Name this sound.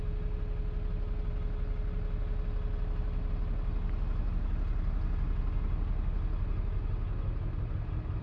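bus engine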